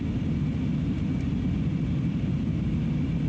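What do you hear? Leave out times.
Steady cabin noise inside an Airbus A320-232 on descent: rushing airflow and its IAE V2500 engines, a low, even roar.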